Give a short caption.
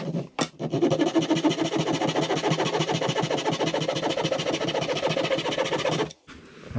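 Fast, even rasping strokes of a hand tool smoothing the edge of a thin board.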